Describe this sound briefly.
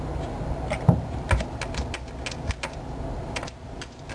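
A cat's tail thumping against a wall: dull thumps.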